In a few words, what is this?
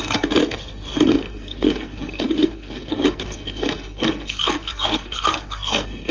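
ice chewing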